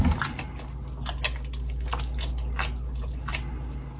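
Wooden spoon stirring a thick, wet mix of chicken, rice and cheese sauce in a stainless-steel bowl: squelching and soft scrapes against the metal at irregular intervals, with a low thud just after the start. A steady low hum runs underneath.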